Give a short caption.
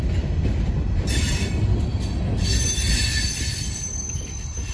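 Freight train of covered hopper cars rolling past: a steady heavy rumble of wheels on rail, with high-pitched wheel squeal that comes and goes several times.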